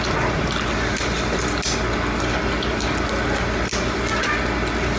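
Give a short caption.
Boiled shrimp being peeled by hand and eaten: scattered small clicks and cracks of shells breaking, with soft wet squishing and chewing sounds.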